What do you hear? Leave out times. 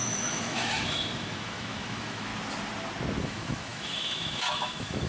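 Steady street traffic noise.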